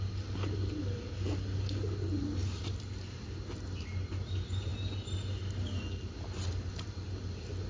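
Noodles being slurped and chewed, with birds chirping and cooing in the background over a steady low hum.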